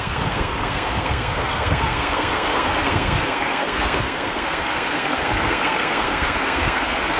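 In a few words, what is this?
stream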